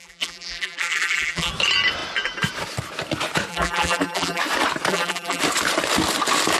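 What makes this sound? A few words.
metal tools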